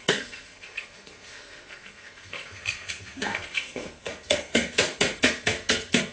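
Pancake batter being beaten by hand in a plastic mixing bowl, the utensil clicking against the bowl with each stroke to work out the lumps. It starts slow and soft, then from about four seconds in becomes a quick, even beat of about five clicks a second.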